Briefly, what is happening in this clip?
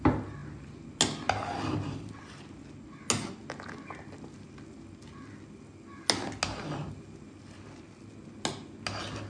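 A metal ladle stirs jhyau (edible lichen) and buffalo meat in a large aluminium pot, knocking and scraping against the pot in about ten sharp clanks spaced irregularly, over a faint sizzle of the cooking.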